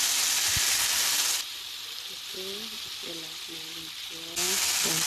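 Stir-fry of eggplant, pork and mushroom sizzling in a cast-iron skillet. The sizzle drops away sharply after about a second and a half and comes back strongly about three seconds later.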